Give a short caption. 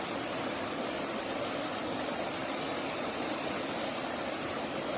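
A small waterfall plunging into a rock pool: a steady, even rush of falling water that does not change.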